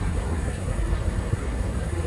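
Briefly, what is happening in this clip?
Steady low rumble of city background noise.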